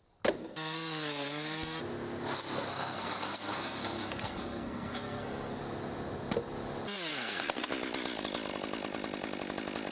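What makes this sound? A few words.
chainsaw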